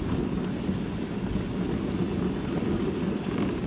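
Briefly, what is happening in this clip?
Wind rushing over the microphone on a moving dog sled, a steady low rumble.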